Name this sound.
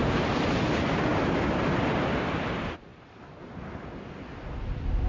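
ocean waves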